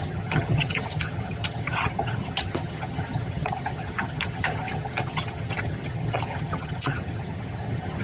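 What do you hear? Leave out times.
Close-up chewing and biting of Oreo cream cake, with a little crunch and many short sharp clicks scattered through, over a low steady hum.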